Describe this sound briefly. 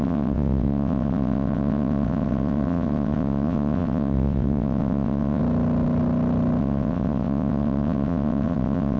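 Triumph Scrambler 1200 XC's 1200 cc parallel-twin engine pulling hard under acceleration.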